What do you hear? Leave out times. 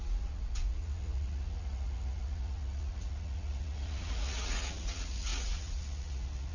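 FAW J6P dump truck's diesel engine running with a steady low drone while the raised tipper body unloads aggregate.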